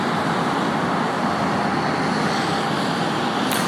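Steady, even background noise, like a hiss or distant traffic, in a pause between speech, with one faint short click shortly before the end.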